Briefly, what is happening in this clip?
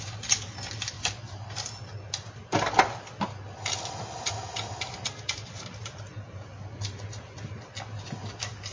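Butter paper crinkling and rustling as it is pressed into a greased metal loaf tin.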